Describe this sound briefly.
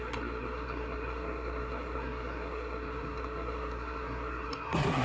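Refrigerator humming steadily, a faint even whine over a low hum.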